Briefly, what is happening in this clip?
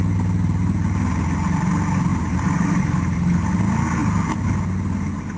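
ATV (quad) engine running.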